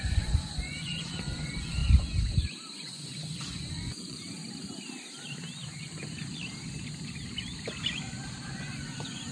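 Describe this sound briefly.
Rural morning outdoor ambience: small birds chirping over a steady high insect drone.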